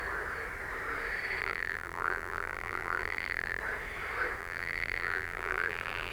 Niedertiefenbach, Runkeler Str., midnight, I've never heard frogs before at this place, within the village. Curious since when they're here, have to ask.
(Sony PCM D50, DPA4060)
Beselich, Germany, 15 May 2018, 00:25